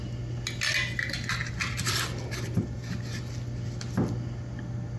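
A lid being put on a jar and screwed down: a run of small clinks and scrapes in the first couple of seconds, then a single knock about four seconds in.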